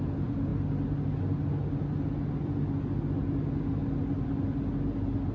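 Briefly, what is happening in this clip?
Steady low mechanical drone of rail-transit machinery, with several held hum tones.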